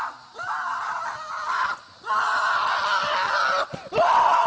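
A series of loud screams, each a second or so long and starting on a rising pitch, with short breaks between them.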